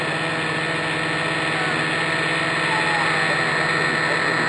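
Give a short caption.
Radio-controlled model helicopter in flight: a steady hum from its motor and spinning rotor, holding an even pitch throughout.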